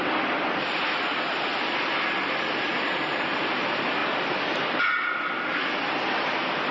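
Steady loud machinery noise, with a brief high squeal of several tones about five seconds in.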